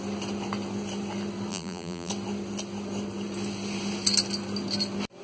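Scissors snipping a green leaf into fine pieces over a steel plate: scattered faint snips and light clicks, a sharper pair about four seconds in, over a steady low hum that cuts off abruptly near the end.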